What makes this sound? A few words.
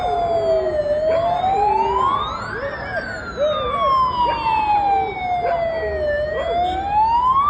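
siren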